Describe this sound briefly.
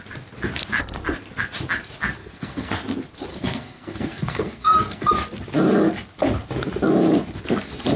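Several puppies chewing and tearing at raw meat.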